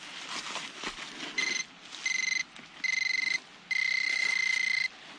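Handheld metal-detecting pinpointer buzzing in four bursts of a high, pulsing tone, each burst longer than the last, the final one over a second long, as it closes in on a metal target in the dug soil that turns out to be a spent cartridge case. Soft scraping in the soil comes before the first buzz.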